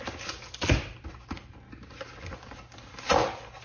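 Handling noise at a desk: two sharp knocks, about a second in and again near the end, with faint rustling and small clicks between as a card pack is handled.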